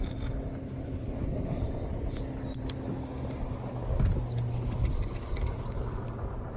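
A steady low motor hum from a boat on the water, with a noisy haze of wind and water under it. A single sharp click about two and a half seconds in.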